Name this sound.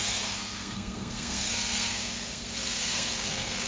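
air hiss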